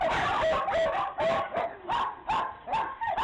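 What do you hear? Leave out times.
Many kennelled dogs barking at once, a loud, dense and continuous chorus.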